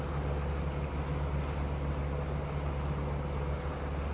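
Boat motor running steadily: a constant low drone with a faint steady hum above it.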